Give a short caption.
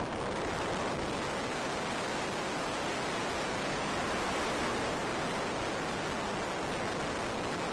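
Steady rushing noise on a model plane's analog FPV audio feed, with slight swells but no motor whine; the plane is gliding with its motor drawing almost no current.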